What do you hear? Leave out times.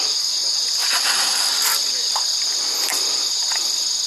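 Steady high-pitched chorus of insects buzzing without a break. A few sharp clicks, loudest of all, stand out over it now and then.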